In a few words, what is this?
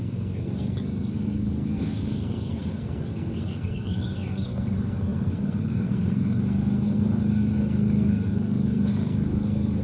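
engine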